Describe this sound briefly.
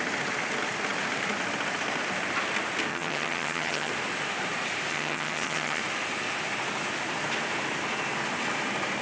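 Conveyor running on ALHAN 870 cardan (side-flexing) chain: steady, dense machine noise with no break or change in speed.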